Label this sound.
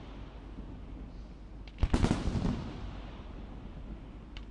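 fireworks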